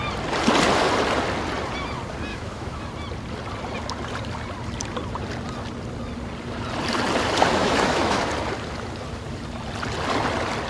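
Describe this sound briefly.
Small ocean waves breaking and washing up onto a sand beach, swelling and falling in slow surges, with several larger washes. Birds call briefly over the surf.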